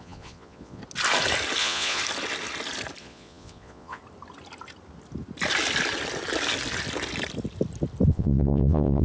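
Water poured in a trickling stream twice, each pour lasting about two seconds. Near the end a louder low rumble sets in.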